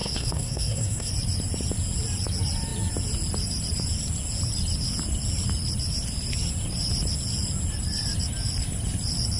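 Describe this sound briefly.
Insects chirping faintly.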